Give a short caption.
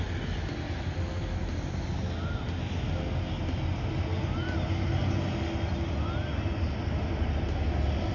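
GE GEK-class diesel locomotive running as it rolls slowly along the station tracks: a steady low engine rumble.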